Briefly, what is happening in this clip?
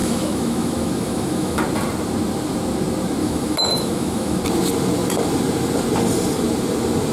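A few light knocks and clicks of glassware being handled.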